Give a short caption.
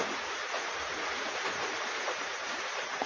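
A person drinking water from a glass, a few faint gulps and clicks over a steady hiss.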